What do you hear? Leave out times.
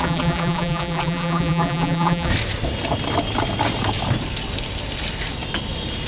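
A wooden stick stirring juice in a stainless steel mug, clicking and clinking rapidly against the metal sides.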